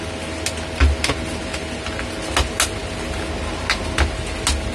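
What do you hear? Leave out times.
Sharp plastic clicks and snaps, a dozen or so at irregular spacing, as a thin flat blade is worked along the seam of an HP Pavilion laptop's plastic base case, prying its clips loose. A steady faint hum runs underneath.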